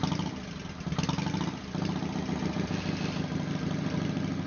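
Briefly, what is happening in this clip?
Harley-Davidson Panhead V-twin with vintage mufflers: a few knocks and clanks from the kick-starter.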